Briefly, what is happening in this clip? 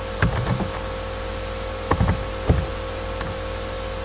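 Typing on a computer keyboard: scattered keystrokes in short, irregular runs over a steady low hum.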